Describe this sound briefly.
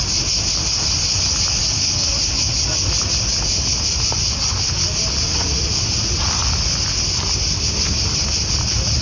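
Cicadas singing in chorus.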